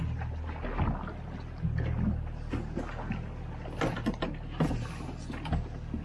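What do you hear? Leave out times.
A 50-horsepower outboard motor running steadily at trolling speed. Over it come irregular sharp knocks and splashes as choppy waves slap against the aluminum boat's hull.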